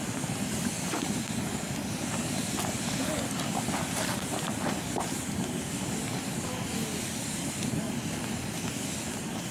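Wood campfire burning in a steel fire ring: a steady faint hiss with a few sharp crackles and pops, the loudest about five seconds in.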